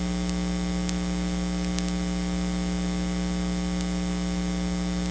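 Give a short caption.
Steady electrical mains hum with a faint static hiss and a few faint clicks, unchanging throughout: the background noise of a blank stretch of a videotape transfer.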